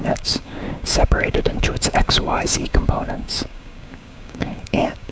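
A man whispering close to the microphone, ASMR-style, with a short lull about three and a half seconds in.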